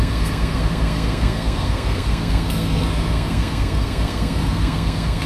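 A steady low mechanical hum of running machinery, with no distinct separate sounds.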